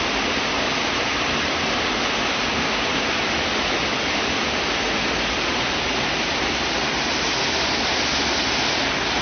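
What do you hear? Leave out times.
Heavy rain falling steadily.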